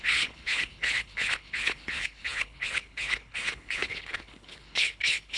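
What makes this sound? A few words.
nail buffer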